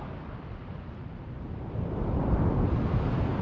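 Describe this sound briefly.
Waves breaking on the beach, with wind rumbling on the microphone.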